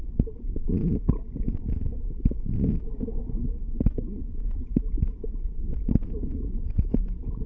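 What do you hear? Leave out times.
Muffled underwater sound of water moving around the camera: a steady low rumble with many short clicks scattered throughout.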